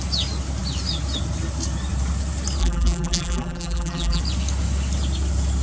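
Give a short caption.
Puppies lapping and chewing wet rice from a plastic bowl, small scattered wet clicks over a steady low hum.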